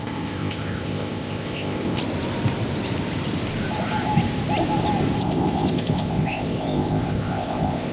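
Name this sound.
animal call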